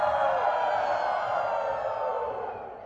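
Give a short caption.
A wrestler's body slammed onto the wrestling ring mat.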